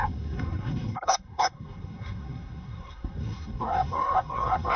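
Canada goose honks: one at the start, two short high clucks about a second in, then a run of honks from about four seconds on that quickens near the end, over a low rumble of wind on the microphone.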